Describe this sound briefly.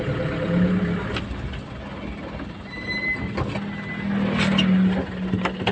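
Truck engine running and road noise heard from inside the cab while driving.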